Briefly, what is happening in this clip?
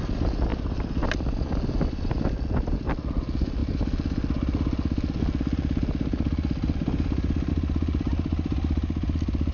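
Yamaha YZ250F single-cylinder four-stroke dirt bike engine running on the trail, its pitch shifting as it is ridden through the gears.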